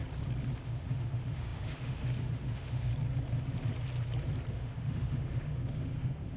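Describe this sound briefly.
Motorboat underway, heard from on board: the engine runs in a steady low rumble mixed with wind and water noise.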